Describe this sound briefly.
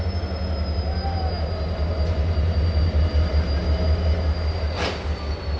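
Diesel locomotive 65-1300-6 shunting at low speed: its engine runs with a steady low drone while the wheels squeal on the track in a high whine that wavers up and down.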